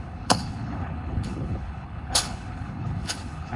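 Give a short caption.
The Tomb guard sentinel halts, turns and shifts his M14 rifle from one shoulder to the other: sharp clicks of his metal-tapped heels on the stone and clacks of hands striking the rifle.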